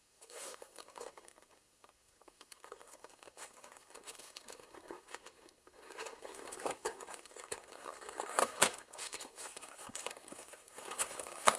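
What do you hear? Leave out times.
Cardboard box packaging being opened and handled.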